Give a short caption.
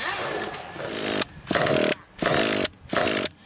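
Small nitro glow engines of RC buggies revving and buzzing at a high pitch, rising and falling with the throttle as the cars run.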